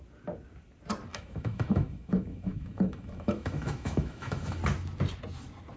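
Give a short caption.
Small screwdriver driving a screw into the plastic bracket of an Ikea Maximera drawer.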